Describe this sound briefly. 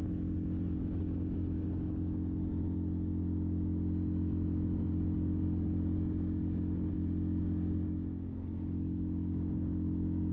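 Small boat's outboard motor running steadily at cruising speed.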